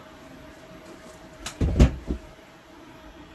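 Three quick soft knocks on the table about one and a half seconds in, the middle one the loudest and deepest, from hands handling things at the table, after a brief rustle at the start; a faint steady hum underneath.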